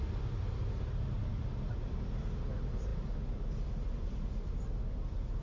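Steady low rumble of a passenger ferry under way.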